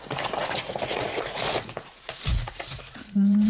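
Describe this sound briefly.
Mail packaging being opened: a quick run of crinkling, rustling and tearing of paper and wrapping.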